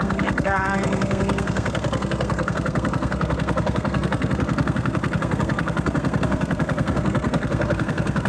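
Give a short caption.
Small boat engine running steadily with a rapid, even beat, pushing the boat along at trolling speed.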